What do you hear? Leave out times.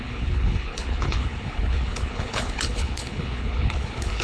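Steady low hum with scattered light clicks and taps, about a dozen in all, as pens and stationery are handled.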